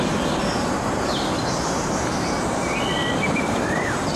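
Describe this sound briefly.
Songbirds chirping and trilling over a steady background hiss of open-air ambience.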